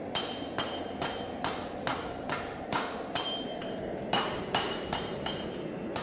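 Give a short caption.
Hand hammer striking a red-hot 1095 high-carbon steel knife blank on an anvil, forging the blade's tip.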